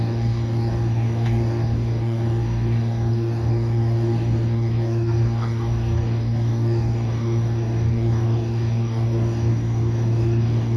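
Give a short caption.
A steady low machine hum with a few overtones, unchanging throughout.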